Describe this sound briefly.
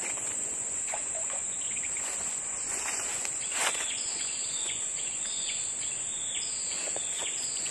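Steady high-pitched drone of an insect chorus.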